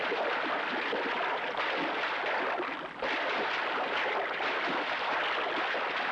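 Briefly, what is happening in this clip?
Loud churning and splashing of water around a swimming animal being roped and hauled in beside a boat.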